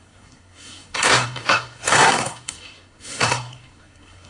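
Dishes and cutlery clattering at a meal table: several sharp knocks of bowls and utensils, beginning about a second in and ending after about two and a half seconds.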